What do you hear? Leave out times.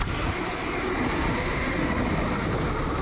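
Riding noise from a homemade electric dirt bike (a converted Honda CR) moving along a dirt forest track: a steady, loud rumble of tyres and wind.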